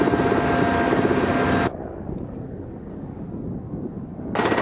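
Mi-8-type military helicopter in flight: a loud rhythmic rotor chop with a steady turbine whine. About two seconds in it drops abruptly to a quieter, muffled, low rotor sound. The loud chop returns about half a second before the end.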